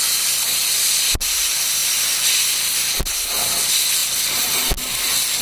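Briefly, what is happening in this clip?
Handheld plasma cutter blowing through the rusted steel of a Jeep frame rail: a loud, steady hiss of air and arc, broken by a handful of sharp cracks.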